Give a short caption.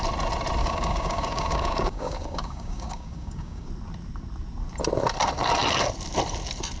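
Enduro motorcycle engine running under the rider, its revs rising and falling as it climbs over rocky ground, with scattered knocks and clatter from the rocks.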